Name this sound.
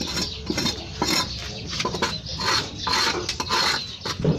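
scraper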